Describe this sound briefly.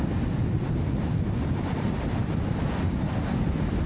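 Car driving on a highway: a steady low rumble of tyre and wind noise that holds even throughout.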